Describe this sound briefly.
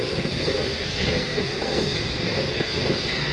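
Narrow-gauge steam train on 2 ft 6 in track running at steady speed: a continuous rumble of wheels on rail with light clicking over the rail joints, heard from the front of the locomotive.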